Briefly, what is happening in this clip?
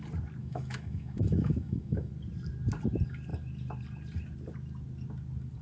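Irregular knocks and bumps of handling in a kayak while a large hooked fish is worked alongside, over a steady low hum.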